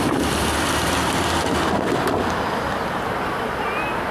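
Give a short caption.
Steady outdoor background noise like wind, with four short, harsh sounds in two pairs.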